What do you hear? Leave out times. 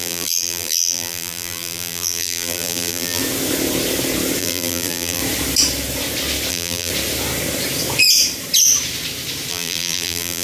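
Male lovebird giving short, sharp clicking calls.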